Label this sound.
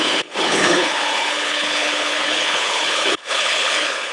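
hand mixer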